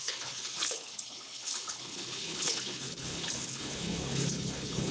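Hot cooking oil sizzling and bubbling in a wok as pisang molen (pastry-wrapped banana) deep-fry, with scattered sharp pops. The frying grows louder and rougher from about halfway through.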